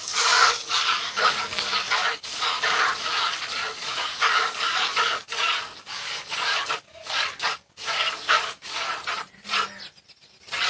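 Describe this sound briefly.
Cow being milked by hand into a plastic bucket: rhythmic hissing squirts of milk striking the bucket.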